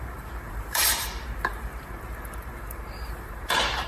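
A metal spoon clinks sharply against the dishes twice, about three seconds apart, while filling is spooned onto baghrir pancakes. A faint tick comes between the two clinks.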